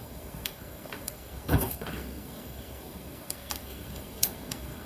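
Scattered light metallic clicks and taps, with one louder knock about one and a half seconds in and a few quick clicks near the end, as small parts of a three-wheeler's brake pump (master cylinder) are handled and fitted by hand.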